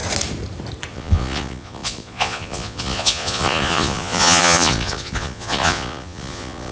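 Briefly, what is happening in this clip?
Knife slitting the packing tape on a cardboard box.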